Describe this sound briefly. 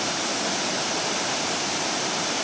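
Sai Yok Yai Waterfall's wide cascade pouring over rock ledges into the river.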